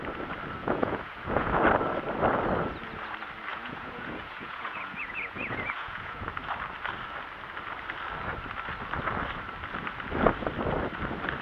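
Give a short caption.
Footsteps and the swish of grass as people walk along a grassy dirt track.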